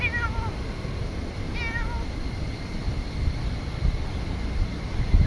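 Kitten meowing: three short, high-pitched meows, one near the start, one about one and a half seconds in and one near the end, as it comes trotting up.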